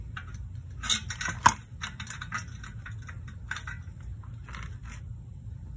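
Small metal clicks and clinks from pliers and metal parts knocking against a chrome motorcycle exhaust pipe while a baffle is fitted into it. There is an irregular run of taps, loudest around a second in, that thins out near the end.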